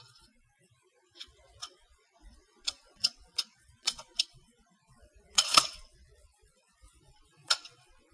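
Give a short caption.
Tape measure being handled.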